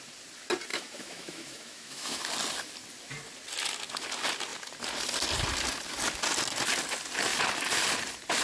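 Large clear plastic sheet crinkling in repeated bursts as it is unfolded and spread out flat on concrete, loudest near the end. A single sharp knock comes just under half a second in.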